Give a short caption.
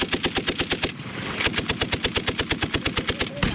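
Automatic gunfire in rapid bursts of evenly spaced shots.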